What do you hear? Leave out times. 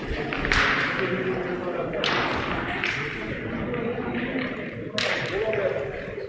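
Steel pétanque boules landing on a gravel court and knocking against one another: a few sharp metallic clacks.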